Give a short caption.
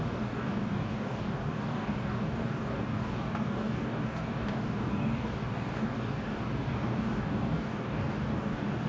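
Steady fan hum and hiss of kitchen ventilation, with a few faint light taps now and then.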